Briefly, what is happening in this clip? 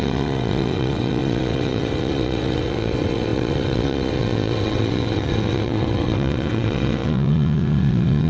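Honda Vario 110 carburettor scooter's single-cylinder engine running through an AHM standard racing exhaust on the move.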